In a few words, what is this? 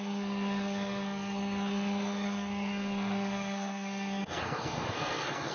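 heat gun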